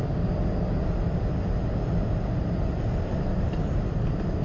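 Cabin noise of a Stage 1 tuned BMW 320i with its turbocharged 2.0-litre four-cylinder (B48) under hard acceleration at high speed, mixed with tyre and wind noise. It is a steady low drone with no gear change, and a faint high whine runs over it.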